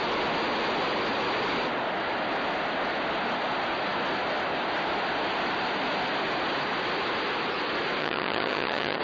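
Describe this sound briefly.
Steady, loud rush of falling water.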